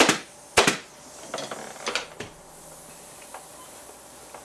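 Pneumatic staple gun firing staples through jute webbing into a chair seat frame: four sharp shots within the first second. Then softer rustling as the seat is handled, and a faint steady hiss.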